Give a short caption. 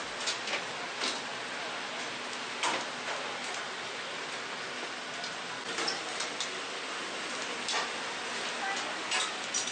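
Eatery clatter: many short clinks of dishes and utensils over a steady hiss, with indistinct voices in the background.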